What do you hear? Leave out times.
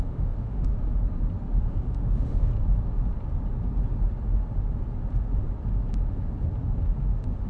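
Cabin noise of a car driving at road speed: a steady low rumble from the engine and from tyres on cracked pavement, with scattered light ticks.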